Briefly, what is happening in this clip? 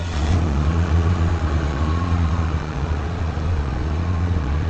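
2001 Ford E-350 van's engine starting.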